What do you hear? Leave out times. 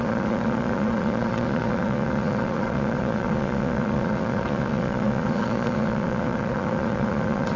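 Kenmore microwave oven running: a steady, even electrical hum that holds unchanged throughout.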